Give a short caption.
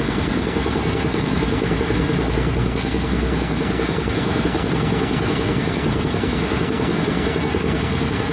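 Semi truck's diesel engine idling steadily close by, a deep rapid rumble.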